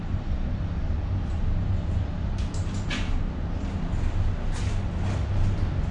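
A steady low hum, with several short hissing noises now and then, about six over the few seconds.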